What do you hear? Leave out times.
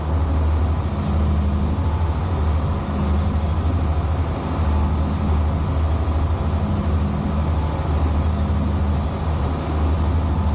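John Deere 4440 tractor's six-cylinder turbo diesel engine running steadily under load while pulling a planter.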